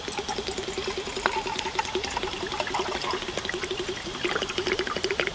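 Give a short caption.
Water pouring in a steady stream from the spout of an insulated plastic water jug into a metal camp mug.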